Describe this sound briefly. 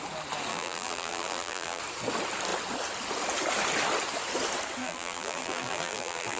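Shallow water lapping and sloshing around the legs and hull in the shallows of a sandy beach, a steady wash that swells into a few stronger splashy surges.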